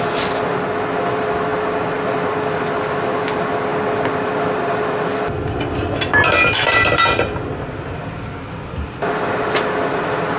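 Dishes clinking against each other and the counter: a quick cluster of sharp, ringing clinks lasting about a second, a little past the middle. Before and after it there is a steady kitchen hum, and a light click comes near the end.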